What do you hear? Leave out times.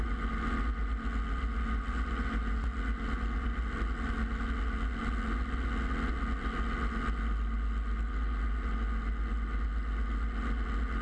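Robinson R22 helicopter's piston engine and two-blade main rotor running steadily at flight speed while hover-taxiing, heard from a camera mounted on the outside of the airframe. The sound is loud and unchanging, with a deep rotor and engine drone and a steady whine above it.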